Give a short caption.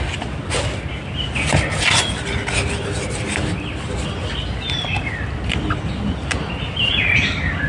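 Small trowel stirring and scraping wet grout mix in a bucket.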